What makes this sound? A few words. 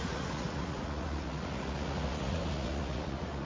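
road traffic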